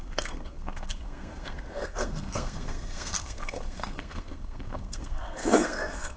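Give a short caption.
Close-miked mouth sounds of noodles being eaten.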